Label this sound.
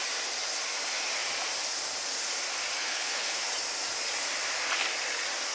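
ambience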